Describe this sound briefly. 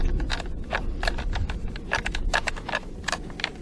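Irregular metallic clicks and rattles from a semi-automatic 12-gauge shotgun's action and mini shells being worked by hand to clear a double feed.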